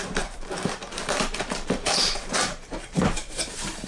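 A cardboard box being opened by hand: its flaps pulled open, with scrapes, rustles and taps on the cardboard. The loudest is a short scraping rip about two seconds in, followed by a knock about a second later.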